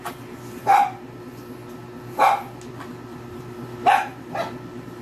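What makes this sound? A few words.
dog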